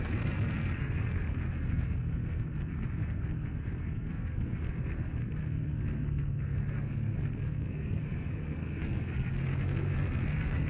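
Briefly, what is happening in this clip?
Motorcycle engine running hard under way, heard close through a bike-mounted camera with heavy wind rush. The engine note steps up and down a few times with throttle and gear changes.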